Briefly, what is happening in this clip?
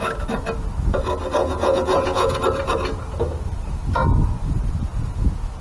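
Metal suspension parts being scrubbed clean by hand: repeated rough scraping strokes.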